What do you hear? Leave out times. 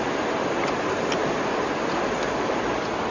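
A steady rushing hiss of outdoor background noise.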